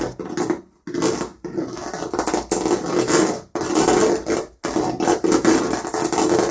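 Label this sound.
canvas rubbing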